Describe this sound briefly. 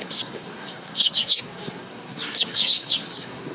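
Sparrow chirping.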